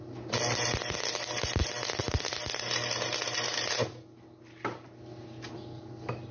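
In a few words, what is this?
welding arc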